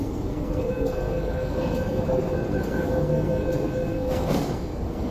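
MTR S-train's Alstom Optonix traction equipment starting the train away: a steady whine of several held tones over a low running rumble, giving way about four seconds in to a short rush of noise as the train moves off.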